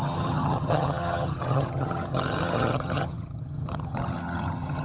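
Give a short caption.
Dirt bike engines: a motorcycle running close to the microphone with other trail bikes heard on the hill.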